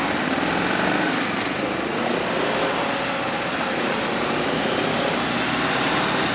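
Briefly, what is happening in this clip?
Motorcycle engine heard from its own rider's seat, mixed with rushing wind, as the bike pulls away and rides at town speed.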